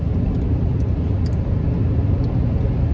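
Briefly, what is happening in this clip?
Steady low road rumble inside a moving pickup truck's cab: engine and tyre noise while driving on the highway.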